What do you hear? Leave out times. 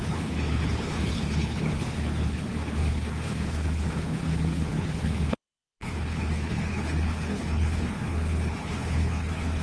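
A tractor-driven wheat thresher running steadily: the tractor engine drones under load as it drives the threshing drum and straw blower.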